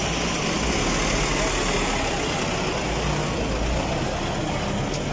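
Ambulance engine running close by amid steady street noise, with a low rumble underneath and no siren.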